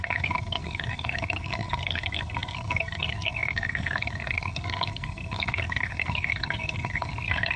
Houtrustweg, Den Haag - hydrophone rec of a little stream next to a drain
Mic/Recorder: Aquarian H2A / Fostex FR-2LE
The Hague, The Netherlands, 1 May 2009